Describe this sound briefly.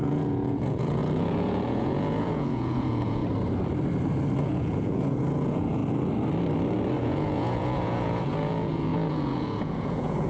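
Racing lawn mower's engine at full race pace, heard from on board.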